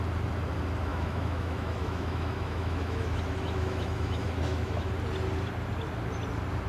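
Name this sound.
engine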